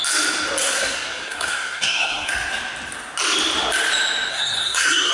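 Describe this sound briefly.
Ping pong rally: repeated clicks of the ball on bats and table, mixed with short squeaks of shoes on the sports hall floor.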